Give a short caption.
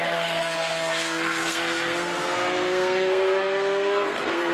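Several race car engines at full throttle, rising in pitch and changing up through the gears again and again as the cars pass in turn and climb away.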